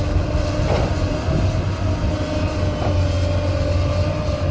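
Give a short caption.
Hyundai crawler excavator's diesel engine and hydraulics running steadily under load with a held whine while it digs and loads soil into a dump truck.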